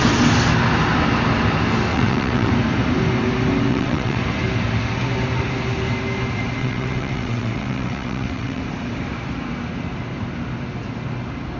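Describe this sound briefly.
Endeavour-class diesel railcar set pulling away from a platform.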